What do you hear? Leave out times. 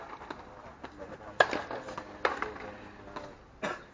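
Frontenis rally.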